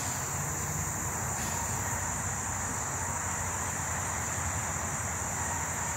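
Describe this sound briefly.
Steady high-pitched chirring of crickets over a low hum.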